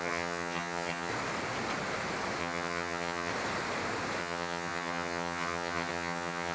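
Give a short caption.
Shallow river rushing over rocks and riffles: a steady wash of water noise, with a few faint clicks here and there.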